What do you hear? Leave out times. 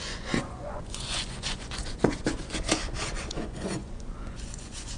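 Knife sawing through the crisp, flaky crust of a baked pastry roll on a wooden board: crackling and scraping in several spells, with a few sharp knocks.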